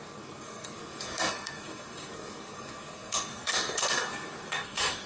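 Steel dhokla trays clinking and scraping against the chrome wire rack of a dhokla stand as they are slid into its tiers. About seven short metallic knocks, two of them a little after the start and the rest in a quick cluster over the last two and a half seconds.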